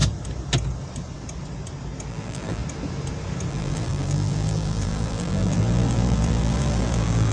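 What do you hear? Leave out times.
Car cabin noise: engine and road rumble fades as the car slows to a stop in traffic and idles quietly.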